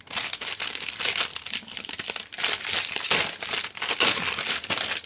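Clear plastic bag holding pink model-kit runners being handled, crinkling, with a louder crackle about three seconds in.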